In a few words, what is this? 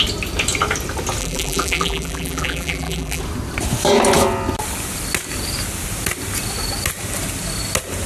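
water pouring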